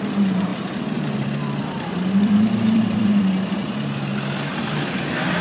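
Lamborghini Aventador's V12 engine running at low revs as the car creeps along, its note wavering and lifting slightly about two and a half seconds in. A hissing rush grows in over the last second or two.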